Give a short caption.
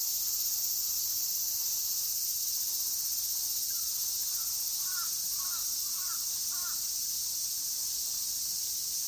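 Steady high-pitched drone of insects.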